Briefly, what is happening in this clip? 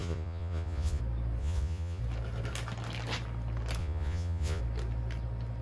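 Plastic bags holding squid being handled and set on a kitchen scale's stainless steel pan.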